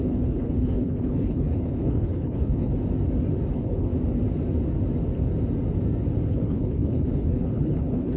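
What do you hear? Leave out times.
Steady cabin noise of an airliner in flight: a constant dull rush of engines and airflow with a low steady hum running under it.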